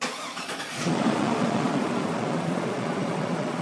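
2002 Chevy Tahoe's V8 engine starting on remote start: it catches just after the start and settles into a steady idle about a second in.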